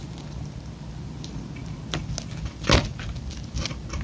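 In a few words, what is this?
starling chick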